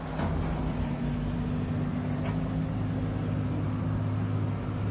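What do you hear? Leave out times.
Hydraulic excavator's diesel engine running steadily under working load as it loads soil into a dump truck, with a few sharp knocks from the bucket and dumped earth.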